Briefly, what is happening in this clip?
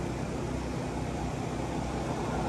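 Floodwater rushing past trees.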